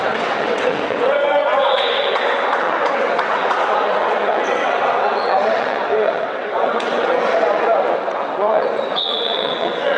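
Sound of a handball game in a large sports hall: indistinct voices of players and spectators calling out, a handball bouncing on the wooden floor, and sharp knocks echoing in the hall. Two short high-pitched tones come about one and a half seconds in and again near the end.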